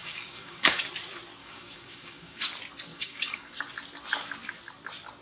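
Light crackling and clicking from monkeys shifting about on dry leaf litter, with one sharp click about half a second in and a run of short ticks in the second half.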